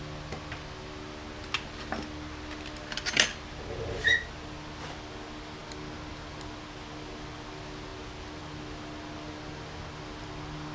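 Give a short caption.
Scattered metallic clicks and knocks of hand tools against a motorcycle carburetor bank over a steady hum.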